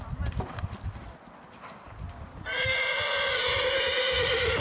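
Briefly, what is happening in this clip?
Horse hooves thudding on a sand arena at the canter.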